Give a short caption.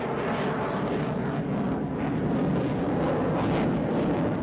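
RAAF F-35A Lightning II fighter's single afterburning turbofan, a continuous crackling jet roar as the aircraft manoeuvres overhead.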